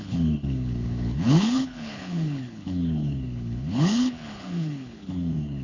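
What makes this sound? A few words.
car exhaust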